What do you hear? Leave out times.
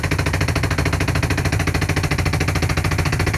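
A door-mounted PKM 7.62 mm machine gun firing from inside a Mi-171Š helicopter.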